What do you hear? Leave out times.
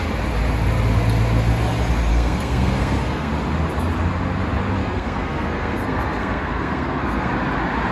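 City street traffic.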